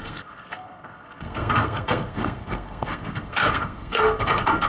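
Handling noise from steel drywall framing profiles and flexible corrugated electrical conduit: scraping and rustling about one and a half seconds in, then a quick run of sharp clicks and knocks.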